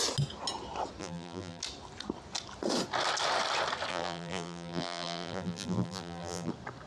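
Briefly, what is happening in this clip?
Close-miked chewing and crunching of crispy fried pork and rice.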